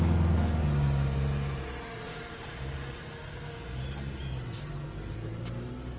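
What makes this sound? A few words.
car engine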